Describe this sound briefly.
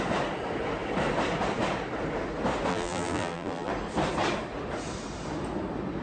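New York City Subway train pulling out of a station, starting with a steady hum.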